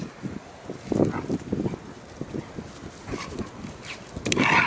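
Saarloos wolfdogs play-fighting: a string of short, irregular scuffling and dog noises, with a louder, higher sound about four and a half seconds in.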